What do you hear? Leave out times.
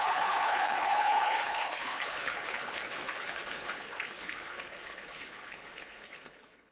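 Audience applauding.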